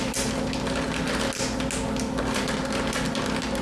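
Plastic zip-top bag being pressed shut by hand: a few irregular sharp clicks a second from the zipper track and plastic.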